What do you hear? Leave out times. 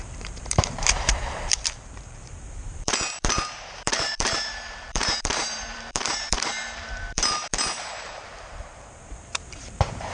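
Ruger Mark IV 22/45 Lite .22 LR pistol firing Remington Thunderbolt rounds: a few shots.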